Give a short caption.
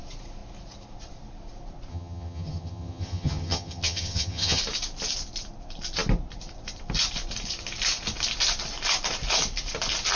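Hands handling a Donruss basketball trading-card pack and its cards.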